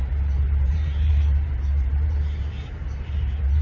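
Steady low rumble, with faint voices now and then.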